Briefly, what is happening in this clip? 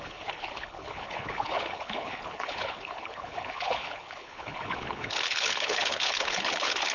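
A thin clear plastic bag crinkling as it is handled and opened. The crackling starts suddenly after a quieter opening and goes on for most of the rest.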